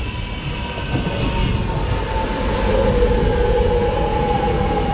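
Alstom X'Trapolis 100 electric multiple-unit train running along the platform, its wheels rumbling on the rails, with an electric motor whine that slowly falls in pitch as the train slows to stop at the station. The rumble grows louder as the carriages draw alongside.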